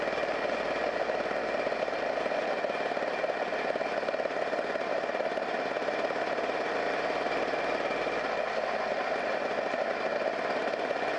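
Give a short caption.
Engine of the small motor vehicle carrying the camera, running steadily at an even cruising speed. Road and wind noise mix in, and the sound hardly changes throughout.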